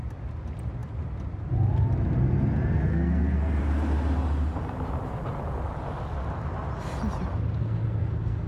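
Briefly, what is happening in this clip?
Car engine running, heard from inside the cabin.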